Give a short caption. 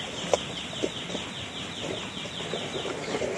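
Golden retriever chewing something hard, with scattered crunches and clicks.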